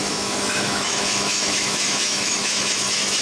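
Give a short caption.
Manual electric arc welding.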